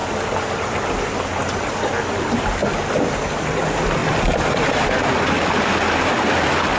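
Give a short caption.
Water rushing past the hull of a moving aluminium motorboat, with its outboard motor running underneath.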